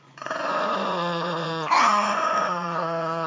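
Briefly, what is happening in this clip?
Boston terrier growling in long, grumbling pitched growls, with three sudden sharp bark-like outbursts.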